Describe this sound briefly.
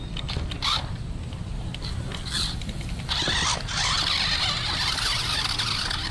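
Toy RC monster truck's small electric motors and gears whirring in repeated short bursts of throttle as it drives through soft dirt.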